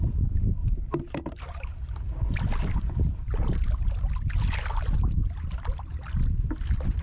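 Bare feet wading through shallow muddy water, each step a slosh and splash at an irregular walking pace, over a steady low rumble of wind on the microphone.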